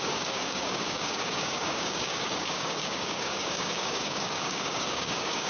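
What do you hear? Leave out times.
Heavy rain falling steadily: a dense, even hiss with scattered sharper drop ticks.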